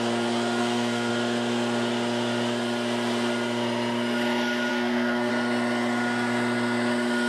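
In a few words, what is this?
leaf blower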